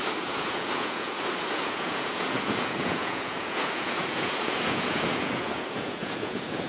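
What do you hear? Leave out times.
Small waterfall pouring over rocks into a pool.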